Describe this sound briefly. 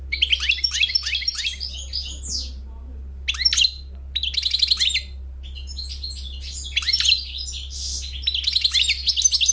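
European goldfinch singing.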